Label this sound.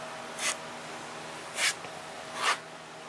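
filler spreader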